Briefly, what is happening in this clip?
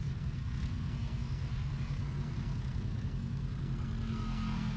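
Polaris RZR 1000 four-seat UTV's engine running on a trail ride.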